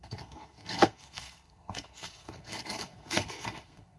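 A cardboard box's end flap being pried open by hand: cardboard scraping and rubbing, with a sharp snap about a second in and another hit a little after three seconds.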